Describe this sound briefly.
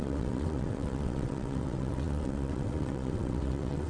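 Steady, mostly low-pitched road and engine noise of a car being driven, heard from inside the car.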